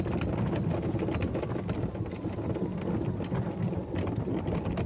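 High grass and weeds swishing and brushing against a 48-volt electric golf cart's body and windshield as it pushes through, with a steady clatter of knocks and rattles from the cart's loose roof and hardware.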